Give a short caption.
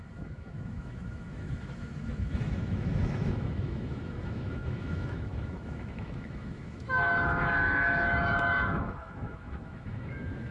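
Norfolk Southern locomotive air horn sounding the grade-crossing pattern: two long blasts, one short and a final long one, each a multi-note chord. Under it runs the steady rumble of the approaching train.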